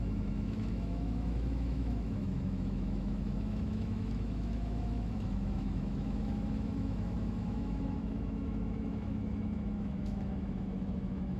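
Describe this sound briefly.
Scania N230UD OmniCity double-decker bus on the move, heard inside the lower deck: the rear-mounted five-cylinder diesel drones under a steady road rumble, its pitch rising and falling as the bus speeds up and eases off.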